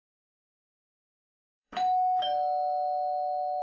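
A two-note ding-dong doorbell chime about two seconds in: a higher note, then a lower one half a second later, both ringing on and fading slowly. It signals a visitor at the door.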